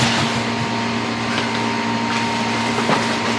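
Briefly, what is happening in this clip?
Steady hum of running machinery: several constant tones over an even hiss, like fans or ventilation.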